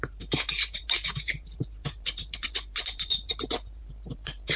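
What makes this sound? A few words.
mortar and pestle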